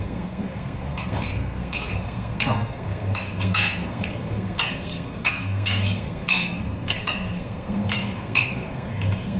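Metal spoon clinking and scraping against a clear glass bowl while scooping food, a quick irregular run of sharp clinks starting about half a second in.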